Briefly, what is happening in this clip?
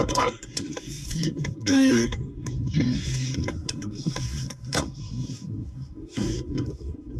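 Car running along a street, heard from inside the cabin: a steady low rumble of engine and road noise.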